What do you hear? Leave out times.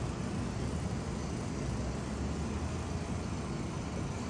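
Steady rumble of road traffic.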